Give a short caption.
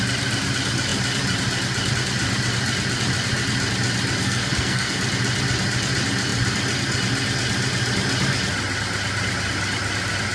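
Small battery-powered electric motor driving a crankshaft and spinning rubber-tyred flywheels, a steady mechanical hum.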